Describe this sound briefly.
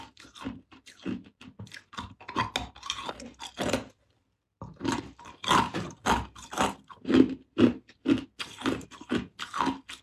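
Ice cubes bitten and crunched between the teeth close to the microphone: a dense run of sharp cracks and crunches.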